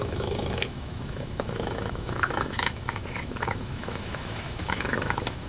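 Pet cats vocalizing in short, irregular calls, with a few small clicks.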